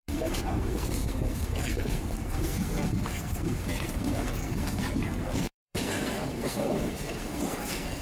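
Busy station crowd ambience: indistinct voices and general street noise with light traffic. The sound drops out briefly twice, at the start and a little past halfway, where the scene changes.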